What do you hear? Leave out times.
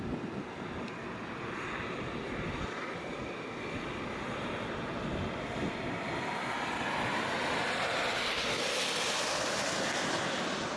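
Wind rushing over the microphone outdoors.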